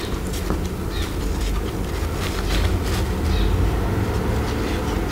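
Fingers spreading and smoothing wet plaster over a carved foam diorama base: faint rubbing and soft scraping, with a small tap about half a second in.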